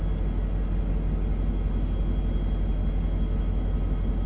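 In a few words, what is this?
diesel locomotive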